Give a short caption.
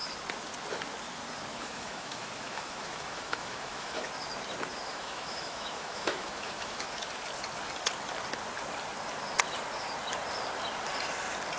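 A litter of Hovawart puppies eating from metal bowls: scattered sharp clicks and clinks of the bowls over their chewing and lapping.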